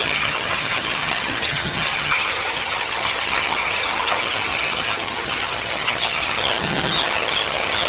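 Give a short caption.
Pool water trickling and splashing steadily.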